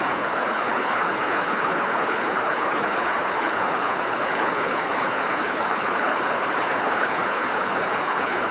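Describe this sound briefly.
Shallow river babbling over rocks and stones, a steady, even rush of running water with no breaks.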